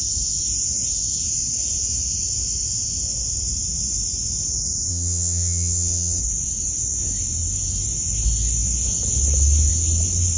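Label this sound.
cicada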